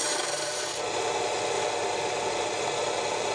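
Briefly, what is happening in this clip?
Homemade wood lathe running, its electric motor and belt drive turning the spindle, while a small hand turning tool scrapes and cuts the spinning wooden workpiece.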